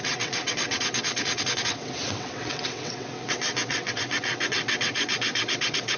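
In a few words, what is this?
marker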